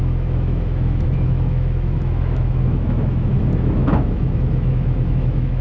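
Toyota rock crawler's engine running steadily at low speed as the truck crawls forward, with a short higher sound just after four seconds in.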